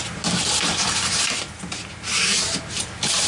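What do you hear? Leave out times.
A bone folder rubbed along the score lines of heavy cardstock, creasing the folds, with the card scraping and sliding on the table as the flaps are turned. Short, irregular rubbing strokes.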